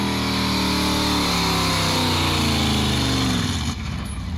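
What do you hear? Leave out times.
1981 Ford F-150 pickup's engine at full throttle pulling a weight-transfer sled.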